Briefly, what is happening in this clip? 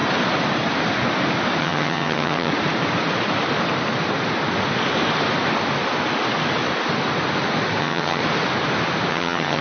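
Whitewater rapids of the Kunhar River rushing around boulders: a loud, steady rush of water.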